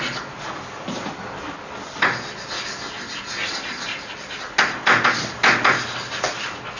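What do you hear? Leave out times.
Writing by hand on a board.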